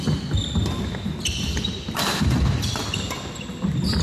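Doubles badminton rally: rackets striking the shuttlecock with a series of sharp hits. Between the hits come short high shoe squeaks on the court floor and low thuds of feet landing, with the loudest hit a little past the middle.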